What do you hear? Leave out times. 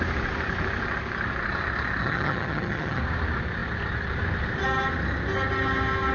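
Heavy trucks' engines running and revving up and down through the gears as they pass.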